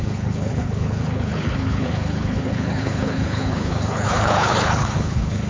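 Kia Cerato driving through an autoslalom course with its engine running, and a burst of tyre noise about four and a half seconds in.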